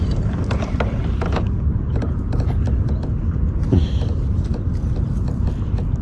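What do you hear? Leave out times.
Small spinning reel being wound on a slow lure retrieve.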